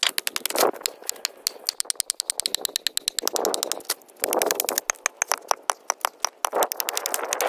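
Hatchet chopping pond ice: a fast run of sharp clicks and knocks as the blade strikes, with short bursts of crunching and scraping between them.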